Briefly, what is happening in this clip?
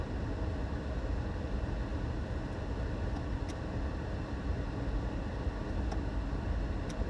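McLaren 650S twin-turbo V8 idling while stationary, a steady low drone heard from inside the cabin.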